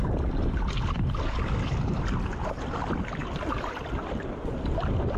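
Jet ski running across the water, with wind rushing over the microphone and water splashing against the hull.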